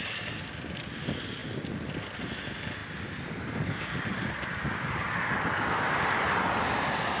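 A pickup truck approaching from behind on the highway and passing close by, its engine and tyre noise swelling steadily to its loudest near the end, over wind rumbling on the microphone.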